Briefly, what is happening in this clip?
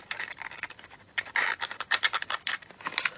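A folded paper lantern rustling and crinkling as it is gently pushed open from inside with a thin tool.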